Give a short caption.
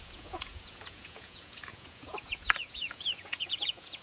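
Chickens clucking, with many quick high chirps throughout and scattered sharp clicks.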